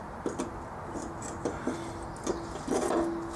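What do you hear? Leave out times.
Scattered light clicks and knocks of hand tools and metal parts as the turbo manifold and turbocharger are fitted to the engine, over a steady background hiss.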